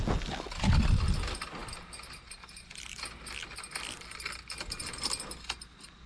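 Loud knocks and rustling of handling close to the microphone for about the first second and a half. Then lighter clicking and rattling as a spinning rod is picked up and its reel handled.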